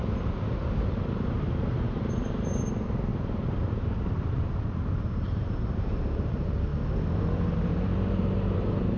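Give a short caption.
Motorcycle engine running under way through traffic, heard from the rider's seat, its pitch rising and falling a few times with the throttle over a steady low rumble.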